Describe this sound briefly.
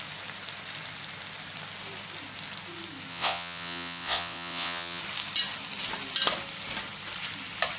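Chicken, mushrooms, peppers and spring onions sizzling in an enamelled cast-iron casserole, a steady frying hiss.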